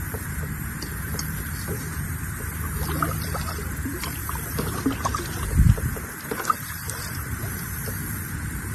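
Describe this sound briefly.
Water lapping quietly against a plastic kayak hull as it glides on calm water.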